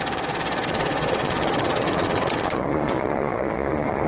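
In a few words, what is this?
machine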